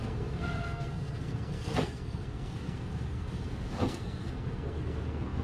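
Outdoor street-market background noise: a steady low rumble, broken by two short sharp knocks about two seconds apart.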